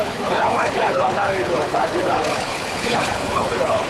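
Background voices talking over general street noise, with no clear words.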